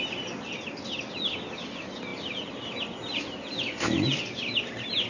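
Young poultry peeping in a rapid, even run of short high chirps, each sliding downward, about five or six a second. About three and a half seconds in, one lower call from a grown bird briefly stands out.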